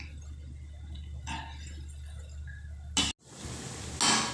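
Gulgula fritters deep-frying in a kadai of hot oil: a faint sizzle that breaks off briefly about three seconds in, then returns as a steadier, louder sizzling hiss. About a second later a slotted spatula strikes the pan with a sharp clink as the fritters are turned.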